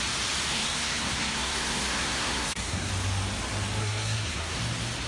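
Steady loud hiss of rain and traffic on a wet city street. The sound cuts about three seconds in to a spot beside the road, where a low, steady engine hum from nearby traffic runs under the hiss.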